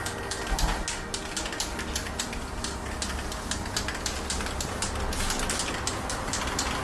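Aerosol spray-paint can being shaken, its mixing ball rattling inside in a rapid, irregular run of clicks.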